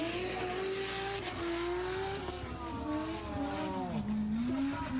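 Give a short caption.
Off-road tubular buggy's engine revving hard as the buggy launches through deep mud.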